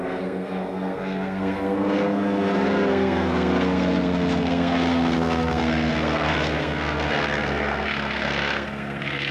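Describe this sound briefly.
Piston engines and propellers of a Van's RV-7 and RV-8 flying aerobatics overhead, the engine pitch gliding up and down as they manoeuvre and pass.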